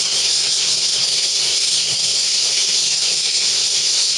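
A steady, high-pitched hiss that stays even without any change.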